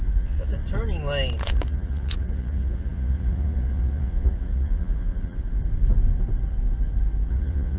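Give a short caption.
Steady low rumble of road and engine noise heard from inside a moving car.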